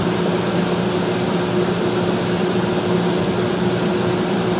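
Steady fan-like hiss with a faint low hum, with a few faint ticks.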